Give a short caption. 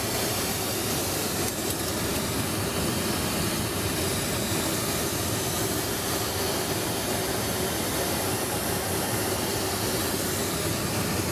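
Steady cabin noise of a Dassault Falcon 50 business jet in flight: the even rush and drone of its three turbofan engines and the airflow over the fuselage.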